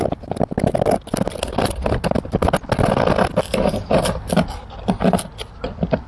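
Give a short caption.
Steel scraper blade scraping white salt-corrosion buildup off a small metal part of an outboard's water pump, in many short, irregular strokes.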